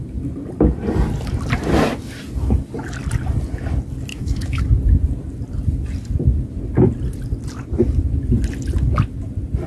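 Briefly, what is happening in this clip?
Water lapping and dripping against a small boat's hull.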